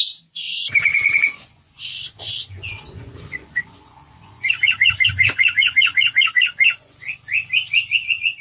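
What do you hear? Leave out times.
Yellow-vented bulbul (trucukan) singing in bursts of quick, bubbling repeated notes.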